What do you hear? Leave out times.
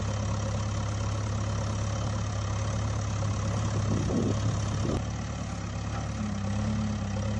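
Engine idling steadily with a low hum.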